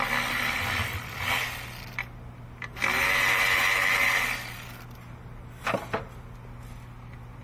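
Cordless electric ratchet with a 10 mm socket whirring in two bursts of about a second and a half each, running a bolt out, followed by a couple of light knocks.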